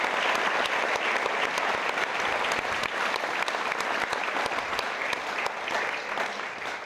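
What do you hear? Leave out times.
Audience applauding.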